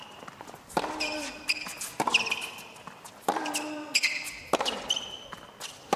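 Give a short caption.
Tennis rally on an indoor hard court.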